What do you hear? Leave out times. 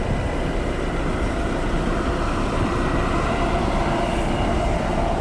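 Level-crossing warning bell of an AŽD 71 crossing, the classic type, ringing steadily while an electric multiple unit passes.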